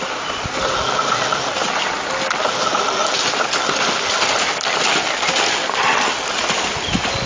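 Horse's hooves striking dry dirt as it lopes under a rider: an irregular run of dull hoofbeats.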